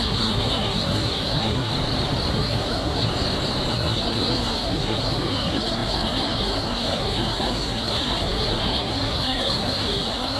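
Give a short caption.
Night insects trilling steadily in a continuous high, pulsing chorus.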